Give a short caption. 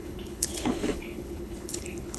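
Close-miked eating.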